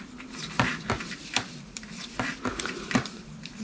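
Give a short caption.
Knitting needles clicking and tapping faintly as knit stitches are worked, a few irregular soft clicks over near-silent room tone.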